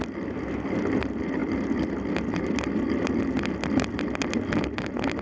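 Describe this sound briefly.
Wind rushing over the microphone and the clatter of a mountain bike being ridden over rough ground, with many sharp knocks and rattles.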